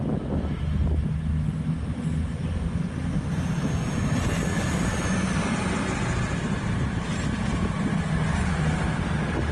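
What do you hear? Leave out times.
CrossCountry Voyager diesel multiple unit's underfloor diesel engines running as the train rolls along the platform, a steady low drone.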